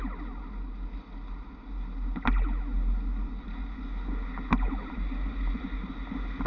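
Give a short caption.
Wind rumbling over a roof-mounted camera on a moving Škoda 21Tr trolleybus, with running noise underneath.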